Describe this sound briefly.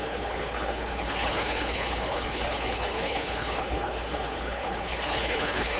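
Hot air rework station blowing steadily, a whooshing hiss with a faint steady whine, aimed at the board of a graphics card.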